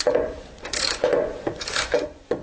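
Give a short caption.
Hand socket ratchet on an extension clicking as nuts are run down.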